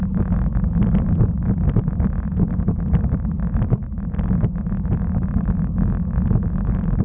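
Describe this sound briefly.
Wind buffeting the microphone of a bicycle-mounted action camera while riding.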